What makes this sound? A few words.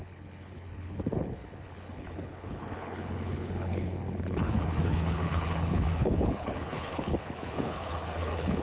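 wind noise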